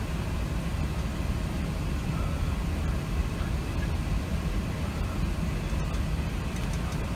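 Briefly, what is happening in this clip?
Steady low rumble inside the cabin of an Airbus A380 during takeoff, from the engines under takeoff power and the aircraft rolling down the runway.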